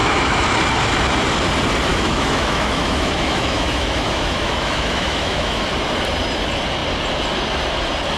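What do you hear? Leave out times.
Airbus A320-214's CFM56 turbofan engines at takeoff thrust as the jet accelerates down the runway.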